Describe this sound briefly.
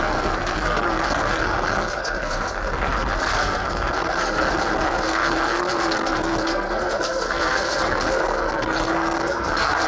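Mitsubishi Lancer Evolution VII Group A rally car's turbocharged four-cylinder engine driven hard on a gravel stage, heard from inside the cabin, its pitch rising and falling with the throttle and gear changes. Gravel and small stones tick and rattle against the car throughout.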